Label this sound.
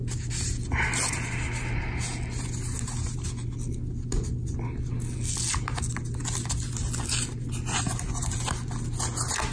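packing tape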